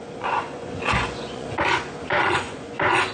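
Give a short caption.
Chef's knife chopping fresh rosemary on a plastic cutting board.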